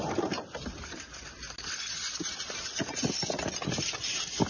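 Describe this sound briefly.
Irregular knocks and clinks of discarded objects being handled and shifted while rummaging through trash.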